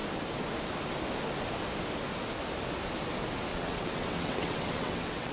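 Insects trilling steadily in chorus: a continuous high-pitched whine made of two close, unbroken tones over a steady background hiss.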